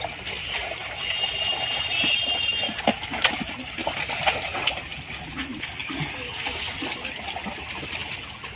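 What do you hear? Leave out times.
Water splashing and sloshing in shallow water as a fishing net is gathered by hand, with many small irregular splashes.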